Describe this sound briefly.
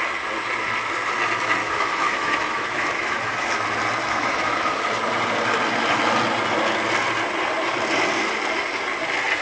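Model trains running on the layout: a steady whirring of the locomotive motors and wheels on the track, with a low hum underneath.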